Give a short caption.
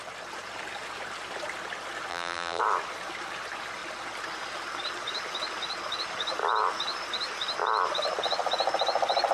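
Frogs calling.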